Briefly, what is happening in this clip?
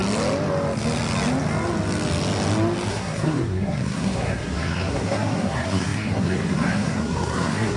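Several demolition derby cars' engines idling in a steady drone.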